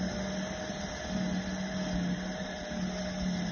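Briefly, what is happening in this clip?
Remote-control snow blower's motor running at a distance as it clears snow: a steady low hum that swells and fades a little, with a fainter higher tone above it, over a soft background hiss.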